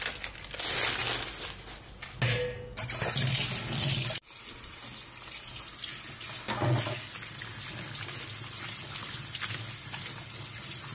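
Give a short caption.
Tap water pouring into a plastic colander of raw chicken pieces in a stainless-steel sink, splashing as hands rinse the chicken.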